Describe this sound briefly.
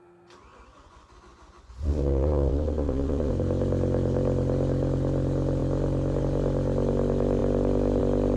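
BMW E60 M5's V10 engine, fitted with a Tubi exhaust, cold-starting.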